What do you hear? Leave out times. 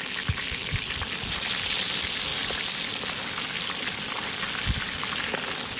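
Whole fish frying in hot oil on a wide, shallow metal disc pan.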